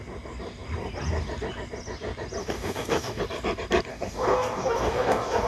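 A Great Pyrenees dog panting rapidly, right up against the microphone. The panting grows louder about halfway through.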